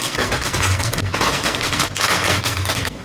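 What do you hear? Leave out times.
Plastic snack packets crinkling and rustling as they are emptied, with dry crunchy snacks and potato chips pouring into a bowl and being crushed by hand.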